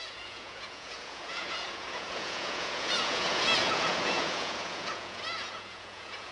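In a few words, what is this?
seagull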